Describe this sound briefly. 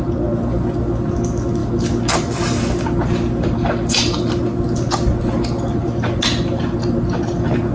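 Close-miked mouth sounds of chewing sauce-covered lobster tail meat.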